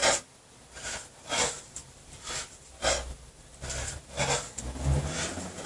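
A man's hard, rhythmic breathing while snatching a kettlebell: short forceful breaths, about one every three-quarters of a second, with a low rumble underneath at times.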